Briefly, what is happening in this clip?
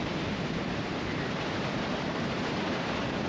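Ocean surf breaking on rocks and washing up a sandy beach, a continuous rushing hiss that swells and ebbs with each wave.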